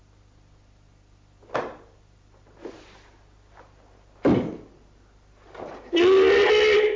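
Karate kata movements: three sharp snaps and thuds from the karateka's gi and bare feet on the wooden floor, the loudest about four seconds in. Near the end comes a loud kiai shout lasting about a second.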